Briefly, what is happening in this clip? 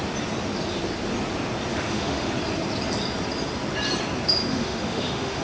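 Outdoor ambience: a steady hum of distant city noise.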